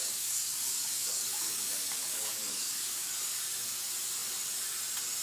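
Steady, even background hiss, strongest in the high range, holding at one level throughout.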